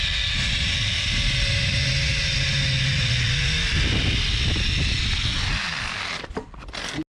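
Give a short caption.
Zipline trolley pulleys whirring along the steel cable, with heavy wind rushing over the microphone. The whine rises in pitch as the rider picks up speed, holds steady.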